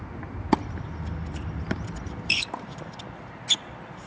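Tennis rally on a hard court: a tennis ball struck by a racket and bouncing, heard as several sharp pops a second or so apart, over a low background rumble.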